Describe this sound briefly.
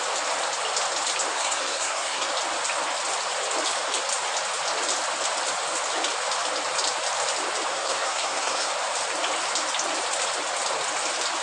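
Steady rain falling, a dense hiss of rain with many small, sharp drop ticks scattered through it.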